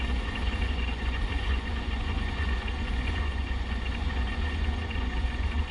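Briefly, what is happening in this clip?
Motorcycle at a steady highway cruising speed, its engine running evenly under wind noise on the microphone.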